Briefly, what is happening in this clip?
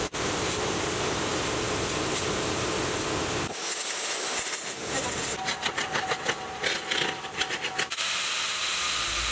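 A series of short metalworking shots.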